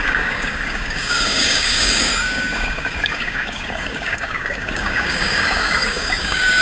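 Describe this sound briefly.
Scuba diver breathing through a regulator underwater.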